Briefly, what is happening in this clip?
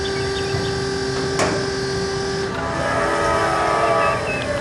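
Diesel locomotive machinery.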